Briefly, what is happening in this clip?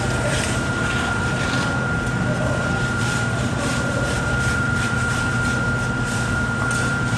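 Steady machinery hum with a constant whine, under repeated short scraping strokes of hand trowels on wet concrete.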